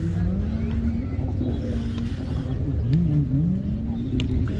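An engine running with a steady low rumble, its pitch dipping and climbing back about two and a half seconds in as it is revved.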